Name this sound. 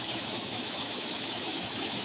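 rushing water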